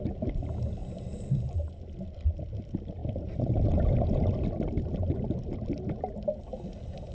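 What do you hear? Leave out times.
A scuba diver breathing through a regulator, heard underwater: a short high hiss on each inhale.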